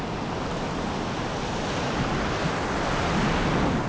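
Ocean surf washing around the shallows at the water's edge, a steady rushing wash that swells a little near the end, with wind buffeting the microphone.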